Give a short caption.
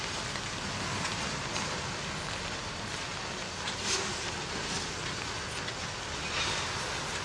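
Freight train rolling past, its tank cars' wheels running on the rails in a steady rumble with a few short, sharper noises.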